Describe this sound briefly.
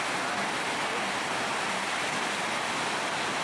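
Sea surf breaking and washing on the shore, a steady even rush of noise.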